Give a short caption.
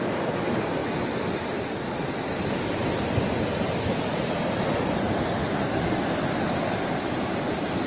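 Surf on a sandy beach: small waves breaking and washing up the shore, a steady rush of water.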